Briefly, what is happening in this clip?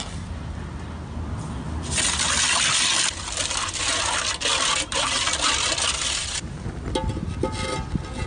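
A metal ladle clinks sharply against glass and metal several times, with a quick run of four knocks. Between them come stretches of liquid being ladled, poured and stirred in a pot.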